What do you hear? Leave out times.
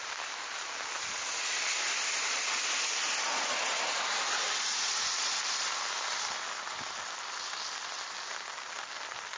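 BAE Hawk T1 jet taxiing in the rain: a steady hiss of rain.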